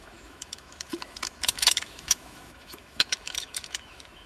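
Aluminum legs of an Ascend Rest Light folding camp chair clinking against each other as they are folded together: scattered sharp metal clicks, busiest about two seconds in.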